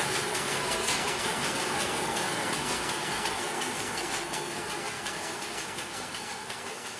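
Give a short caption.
Nixtamal corn mill running steadily as it grinds cooked corn into masa: a dense mechanical running noise with fine rapid clatter over a low hum.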